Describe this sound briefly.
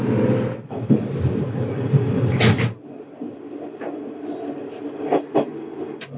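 Interior running noise of a diesel railcar pulling out of a station, with a low hum.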